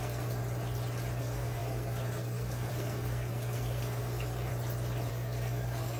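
Aquarium filter running: water trickling and dripping over a steady low hum.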